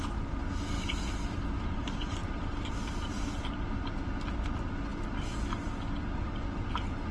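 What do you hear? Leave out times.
Steady low rumble of a parked car idling, heard from inside the cabin.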